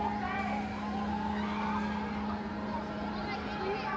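Enterprise-style spinning wheel ride running, its drive giving a steady hum at one pitch, fading slightly near the end, under a mix of crowd voices.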